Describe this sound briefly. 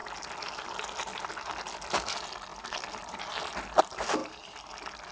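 A spoon stirring a pan of simmering sprouted moth bean curry: wet sloshing of the beans and gravy, with a few sharp clicks of the spoon against the pan.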